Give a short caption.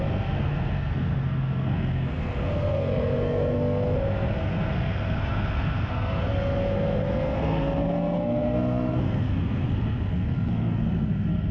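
Motorcycle engine heard from on board under way.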